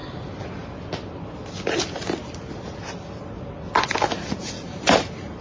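Packaging being handled: rustling about two seconds in, then two sharp clicks or knocks about a second apart, the loudest sounds, as boxes and wrapping are searched through.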